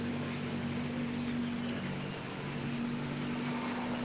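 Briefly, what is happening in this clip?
Steady low machine hum, unchanging in pitch, with no revving.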